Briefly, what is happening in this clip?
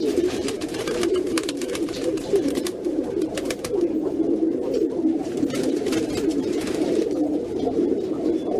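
A flock of domestic Shirazi pigeons cooing continuously, many birds overlapping in a dense, steady chorus of low coos.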